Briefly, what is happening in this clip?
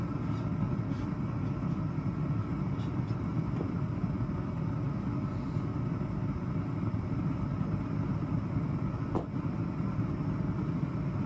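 Propane burner running with a steady, even rush of flame while a steel rod is heated in it.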